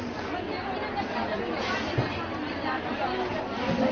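Chatter of several people talking at once in a crowded indoor room, no single voice standing out.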